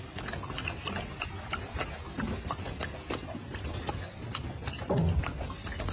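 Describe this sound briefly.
Golden snub-nosed monkey eating fruit close to the microphone: an irregular string of sharp clicks and smacks from peeling and chewing.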